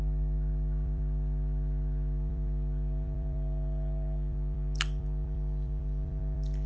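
Steady electrical mains hum, a low buzz with a stack of even overtones, running unchanged under the recording; a single sharp click sounds a little past the middle.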